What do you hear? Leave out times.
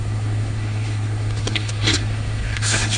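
Steady low hum inside a passenger train carriage.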